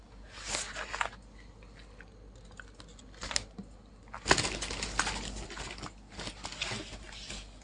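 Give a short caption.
Pages of a large paper book being turned and handled: a few sharp taps and short paper rustles.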